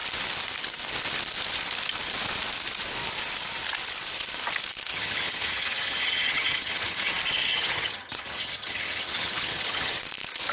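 Aerosol spray-paint can hissing as paint is sprayed onto a rubber tire, with a few faint clicks.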